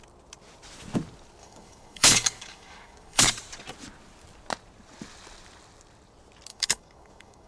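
Shotgun fired twice, the two loud shots about a second apart, each trailing off briefly. Fainter knocks come before and after the shots.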